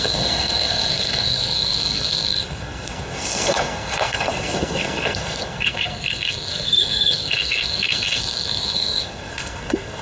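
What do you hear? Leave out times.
Calls of reedbed wildlife at a lake shore.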